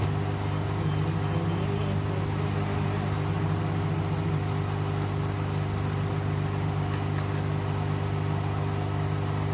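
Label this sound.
electrical hum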